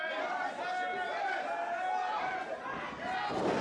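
Wrestling crowd yelling and chanting, many voices overlapping, with a thud about three and a half seconds in.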